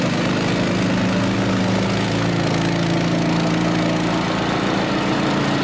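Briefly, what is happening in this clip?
Honda HSS1332ATD two-stage snowblower running steadily under load, its single-cylinder engine driving the auger and impeller as they clear and throw wet snow.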